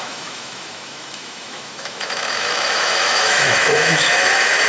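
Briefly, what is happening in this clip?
BOLA Junior bowling machine's electric wheel motors spinning up after being switched on at the control panel.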